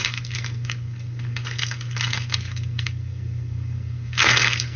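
Clear plastic packaging of a diamond painting kit crinkling as it is handled and turned over, faint at first, with a louder crinkle about four and a half seconds in.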